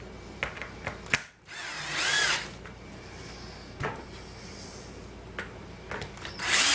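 Cordless drill driving screws in two short runs of about a second each, the motor speeding up and then slowing as each screw is run down until its washer sits flat. A few sharp clicks and knocks of handling come between the runs, the loudest just before the first.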